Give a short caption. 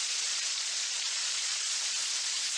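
Small waterfall falling in thin streams and drips onto rock and into a shallow pool, making a steady, rain-like splashing hiss.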